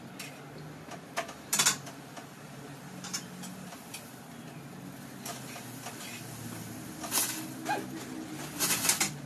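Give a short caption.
Cooking sounds: a metal utensil clinking against a pan on the stove and things being handled and set down on the countertop, several sharp clinks and clatters over a low, steady background.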